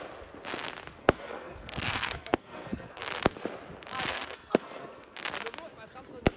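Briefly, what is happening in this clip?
Aerial fireworks going off: dozens of sharp bangs at irregular intervals.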